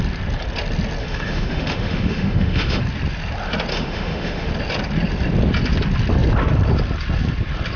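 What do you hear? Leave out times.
Wind rumbling on a handlebar-mounted camera's microphone as a bicycle rides along, with scattered light clicks and rattles from the bike over the pavement.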